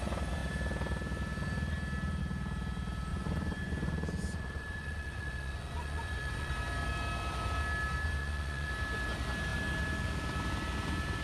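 Helicopter in flight heard from inside the cabin: a steady, loud low rotor drone with rapid pulsing, and a constant high whine over it.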